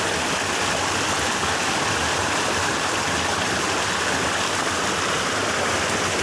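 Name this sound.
waterfall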